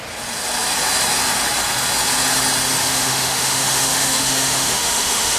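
Four-wheel-drive engine revving hard and holding steady revs under load as the vehicle tries to climb a slippery track. It swells about half a second in and eases off near the end, with a loud rushing noise over it.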